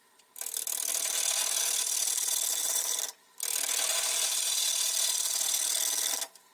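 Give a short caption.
Gouge cutting a spinning stone pine blank on a wood lathe, in about eight passes broken by short pauses as the tool lifts off.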